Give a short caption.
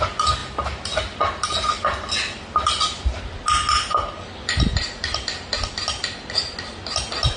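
Green papaya salad being pounded and tossed in an earthenware mortar.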